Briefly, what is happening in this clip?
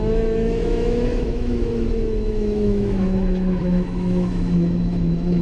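Honda Civic EG's B18C 1.8-litre inline-four running hard on track, heard from inside the caged cabin.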